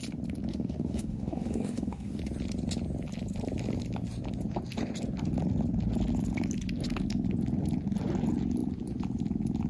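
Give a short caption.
Kittens purring steadily, close up, a continuous low rumble with small clicks scattered through it.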